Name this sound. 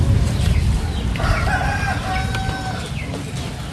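rooster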